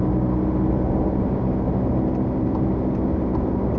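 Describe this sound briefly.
Car engine and tyre noise heard from inside the cabin while the car accelerates to motorway speed: a steady rumble.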